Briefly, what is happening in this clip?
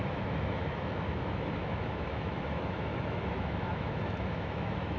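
Steady drone of a boat engine with a rushing noise over it.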